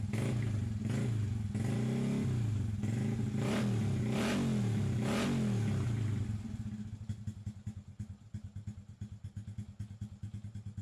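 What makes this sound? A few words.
motorcycle engine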